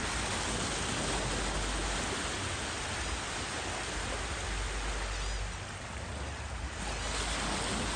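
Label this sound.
ocean waves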